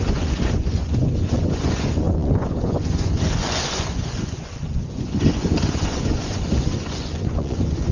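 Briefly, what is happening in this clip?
Wind rushing over the microphone at skiing speed.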